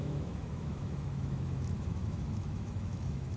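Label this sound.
car engine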